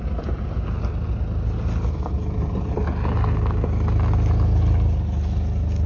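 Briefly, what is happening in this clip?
A motor engine running with a low, steady hum.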